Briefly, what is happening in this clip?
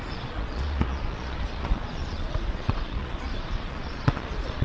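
A football being kicked during play, heard from a distance: several sharp thuds at irregular intervals over a steady low background noise.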